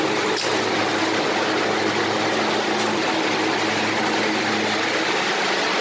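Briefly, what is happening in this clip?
Freezer cold-room refrigeration fans running: a steady rush of moving air over a low, even hum.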